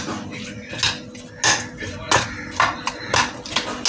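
A metal spoon clinking against a white ceramic plate while tossing fruit chaat: about nine short, sharp clicks at uneven intervals, roughly two a second.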